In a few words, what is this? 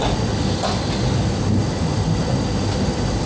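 keyboard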